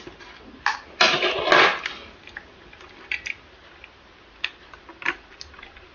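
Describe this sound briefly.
Handling noise of plastic vacuum parts and a screwdriver on a desk.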